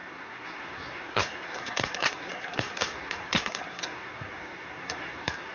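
Homemade transformer battery spot welder firing: an irregular run of about ten sharp snaps and clicks over four seconds, the loudest first, over a faint steady hum.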